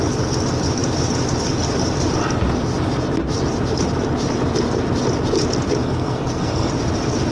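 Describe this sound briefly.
Maraschino cherries rolling and rattling in confectioners' sugar as a stainless steel bowl is swirled by hand: a steady rumbling hiss. Occasional short sharp knocks come through.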